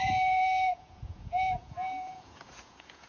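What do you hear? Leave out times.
Someone whistling.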